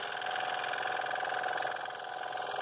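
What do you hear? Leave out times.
Scroll saw running, its reciprocating blade cutting into a wooden board along a pattern line to a square corner.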